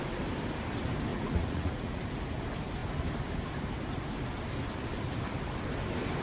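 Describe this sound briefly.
Ocean surf.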